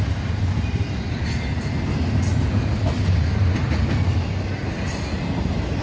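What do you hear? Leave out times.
Intermodal freight train cars rolling past: a steady rumble of wheels on rail that swells and eases as the cars go by, with scattered clicks.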